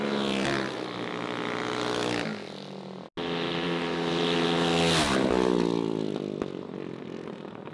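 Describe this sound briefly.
Small mini bike engines revving and riding past, their pitch rising and falling through several passes. The sound is broken into separate stretches by a few abrupt cuts.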